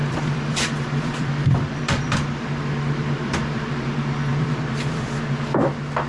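Several sharp knocks and clicks of things being handled and set down, the loudest two about one and a half and five and a half seconds in, over a steady low hum.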